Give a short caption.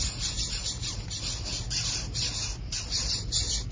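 Rapid, pulsing high-pitched trilling of night insects, loud and steady throughout, over a low hum.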